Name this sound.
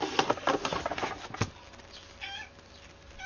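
cat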